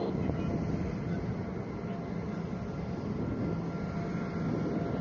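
Steady running noise of jet aircraft and ground support equipment on a military flight line, with a few faint high, steady whines over a low rumble.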